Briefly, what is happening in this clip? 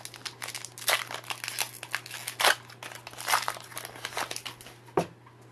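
Foil wrapper of a Pokémon Rebel Clash booster pack crinkling and tearing as it is opened by hand.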